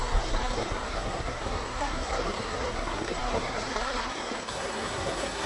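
River current flowing: a steady rush of moving water.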